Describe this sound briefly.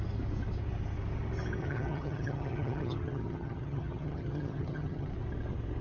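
Off-road vehicle engine running steadily, a low even rumble with no revving.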